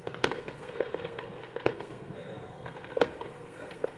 Lisbon, Portugal - Countdown to new year 2016, Lisbon
Sounds of the neighbourhood, countdown to new year 2016 and fireworks.